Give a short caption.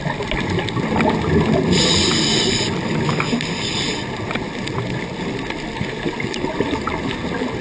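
Scuba diver's regulator breathing heard underwater through a camera housing.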